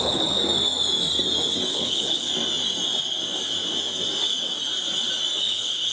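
A whistling firework, played at half speed: two sharp pops near the start, then one long, high whistle that slowly falls in pitch.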